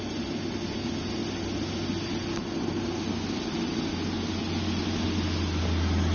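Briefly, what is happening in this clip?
Hino diesel truck's engine pulling up a steep hairpin under load, getting louder as the truck comes close.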